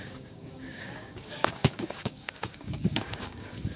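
A handful of sharp, irregular knocks and clicks, the loudest about two seconds in, over a faint background hum.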